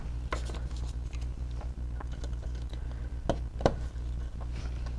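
Scattered light clicks and taps, like small parts being handled on a workbench, loudest just after the start and twice about three and a half seconds in, over a steady low electrical hum.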